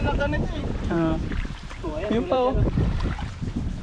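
People's voices talking in short bursts over heavy wind rumble on the microphone, with water splashing as hands grope through a shallow, muddy stream.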